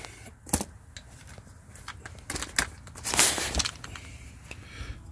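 Tools and plastic tool cases being handled: scattered clicks and light knocks, with a brief rustling scrape about three and a half seconds in.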